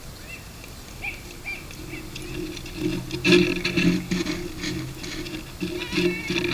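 A horse's hooves crunching on packed snow as it trots up, the footfalls growing louder from about three seconds in as it comes close.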